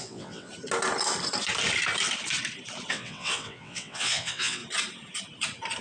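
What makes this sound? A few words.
ceramic tiles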